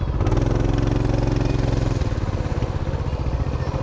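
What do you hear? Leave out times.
A small vehicle engine running steadily under way, its pitch stepping to a new level a few times, with wind rushing over the microphone.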